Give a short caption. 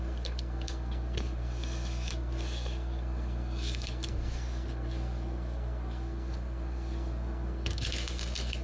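Scattered small clicks and taps from the plastic and sheet-metal parts of a slim DVD drive being pressed and fitted together by hand.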